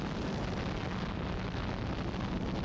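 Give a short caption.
Strong wind rushing over the microphone of a motorcycle riding at road speed, with the bike's engine a faint steady drone underneath.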